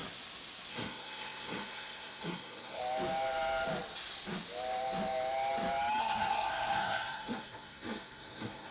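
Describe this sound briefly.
BR Standard Class 7 'Britannia' steam locomotive starting away.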